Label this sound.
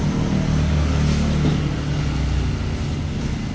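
engine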